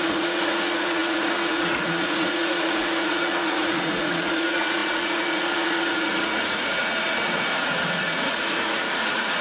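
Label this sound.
shop vacuum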